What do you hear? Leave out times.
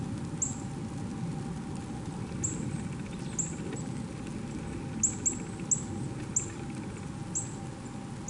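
Small songbirds giving high, thin, short down-slurred call notes, a dozen or more at irregular intervals.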